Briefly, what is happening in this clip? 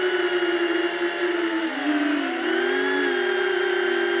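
Beta85X FPV whoop drone's brushless motors and ducted propellers whining as it flies, the pitch rising and falling with throttle.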